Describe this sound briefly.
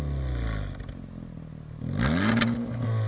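A Honda Civic Type R's turbocharged 2.0-litre four-cylinder runs through an aftermarket Fi Exhaust system with the car standing still.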